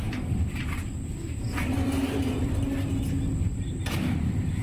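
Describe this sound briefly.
Steel-framed mesh sliding door rolling by hand on ball-bearing rollers along its steel track: a continuous low rumble with a ringing hum that comes and goes and scattered clicks and knocks.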